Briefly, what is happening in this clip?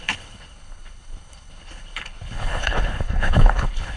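Scattered knocks and clatters against a small fibreglass boat.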